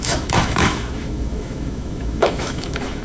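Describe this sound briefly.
Scattered clicks and knocks of hard objects being handled close to the microphone.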